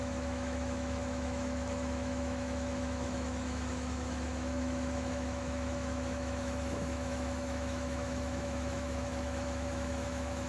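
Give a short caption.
Liebherr mobile crane's engine running steadily, with a steady whine over it.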